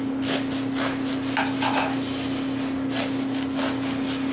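Serrated bread knife sawing back and forth through a soft-crusted loaf on a wooden cutting board, in repeated strokes, with a light tap about one and a half seconds in.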